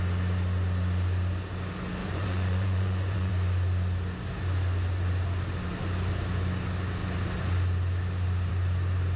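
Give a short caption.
Steady rumble and low hum inside a commuter rail coach.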